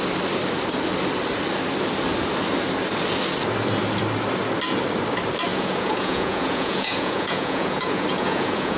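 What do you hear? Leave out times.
Sliced onions and green chilli frying in oil in an aluminium pressure cooker pan, with a steady sizzle. A metal ladle stirs and clinks against the pot several times.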